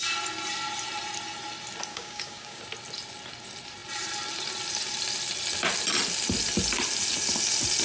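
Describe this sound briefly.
Minced garlic sizzling in hot oil in a stainless steel pot and being stirred with a wooden spoon.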